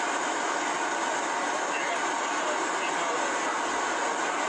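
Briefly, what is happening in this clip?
Indistinct voices over a steady, dense outdoor din, with no clear words.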